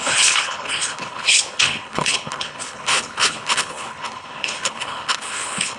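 Kittens' claws and paws scratching and scrabbling on a corrugated cardboard scratcher as they wrestle: a scattering of soft, short scratches and clicks, the sharpest about two seconds in.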